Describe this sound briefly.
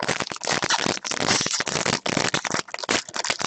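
Foil wrapper of a 2012 Elite Football trading-card pack crinkling and tearing as it is opened by hand: a dense crackling with a few short pauses.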